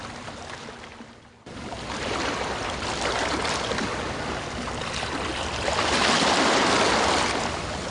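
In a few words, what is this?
ocean waves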